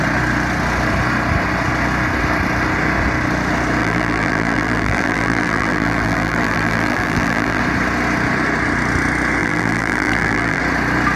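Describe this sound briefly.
John Deere 724D two-stage snowblower running steadily, its engine driving the auger and impeller as snow is thrown out of the chute.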